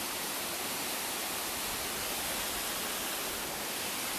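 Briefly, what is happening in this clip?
Waterfall: water rushing down a sloping rock face and into a shallow forest stream, a steady, even rushing noise.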